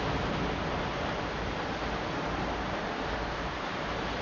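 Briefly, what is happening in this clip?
Lake Superior waves washing against a rocky shore.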